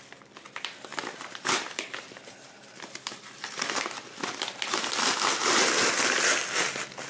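Packaging crinkling and rustling as a mailed package is unwrapped by hand, with a sharp snap about one and a half seconds in and a louder, denser stretch of crinkling from about four seconds to near the end.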